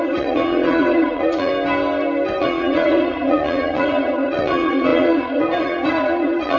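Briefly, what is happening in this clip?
Ring of three church bells, tenor 6-0-6 in B, rung full circle in change ringing: a steady, even run of strokes with the notes overlapping as they ring on. A few sharp knocks stand out over the bells.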